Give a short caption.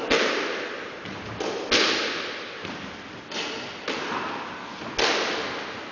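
Squash rally.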